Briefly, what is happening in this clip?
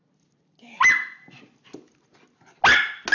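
Miniature schnauzer barking excitedly in quick volleys of short, sharp, high barks.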